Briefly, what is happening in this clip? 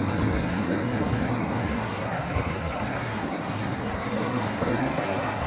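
Volvo FM 420 8x4 tipper's 13-litre six-cylinder diesel engine driving slowly, its pitch rising and falling as it works through the gears.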